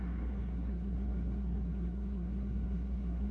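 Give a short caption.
A pause in the sermon: steady low hum and faint hiss of the recording, with the last words' echo dying away in the first moment.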